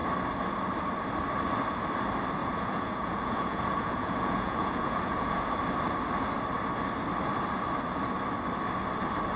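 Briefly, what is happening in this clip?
Aprilia SR 150 scooter cruising at a steady speed: wind rush over the microphone mixed with the even drone of its single-cylinder engine, with a steady hum running through it and no change in pace.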